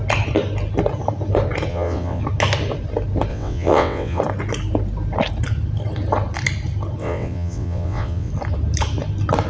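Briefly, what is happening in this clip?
Close-miked chewing and mouth sounds of a person eating chicken curry and rice by hand: a string of irregular short smacks and clicks.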